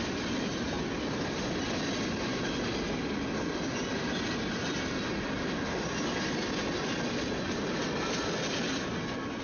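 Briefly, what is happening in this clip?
Freight train rolling past, its wheels making a steady rumble on the rails.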